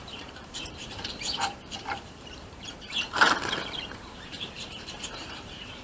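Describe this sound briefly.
Small songbirds chirping and fluttering around a cage with wooden trap boxes. Short high chirps come throughout, with scattered sharp clicks and taps.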